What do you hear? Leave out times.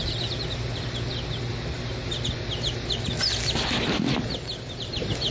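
Baby chicks and turkey poults in a brooder peeping constantly, a dense stream of short high cheeps that slide downward, over a low steady hum.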